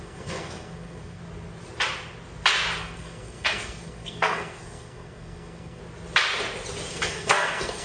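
Long wooden spear shafts clacking and knocking against each other in sparring: about eight sharp knocks at irregular intervals.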